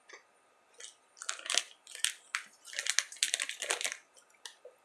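Opened plastic candy bag of Skor minis crinkling and crackling as it is handled, in a dense run of irregular crackles.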